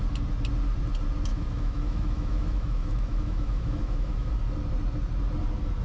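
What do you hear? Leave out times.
Robinson R44 helicopter's six-cylinder Lycoming piston engine being started, heard from inside the cabin.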